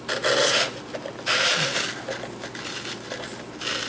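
Artificial greenery stems rustling and scraping as they are worked into dry floral foam, with two louder scrapes in the first two seconds and softer handling after.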